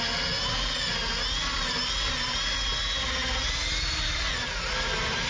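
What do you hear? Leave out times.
Handheld electric drill running a hole saw that is cutting into a wooden door. The motor whine is steady and loud, wavering slightly up and down in pitch as the saw bites into the wood.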